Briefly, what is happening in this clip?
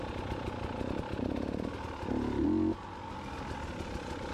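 2019 KTM 300 XC-W's two-stroke engine revving up and down under changing throttle while being ridden.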